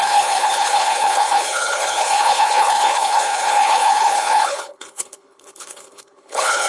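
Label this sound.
paper shredder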